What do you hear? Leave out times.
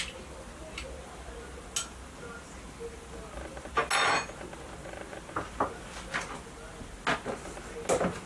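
A metal ice cream scoop knocking and scraping in a plastic tub of hard-frozen ice cream.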